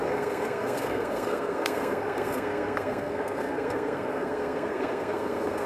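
Forge blower driving air into a charcoal fire: a steady rush of air over an even, constant motor hum.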